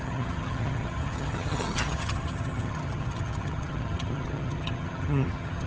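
Steady low outdoor rumble that deepens a little under halfway through, with a few faint clicks about two seconds in.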